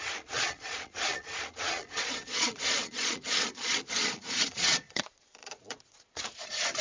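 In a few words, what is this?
hand saw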